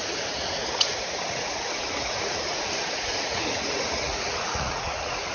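Steady rush of river water flowing at a low-water creek crossing, with a single sharp click about a second in.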